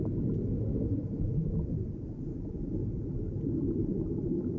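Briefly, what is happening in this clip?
Muffled low underwater rumble heard through a GoPro's waterproof housing.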